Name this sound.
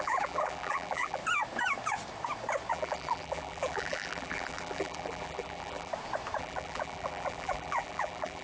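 puppy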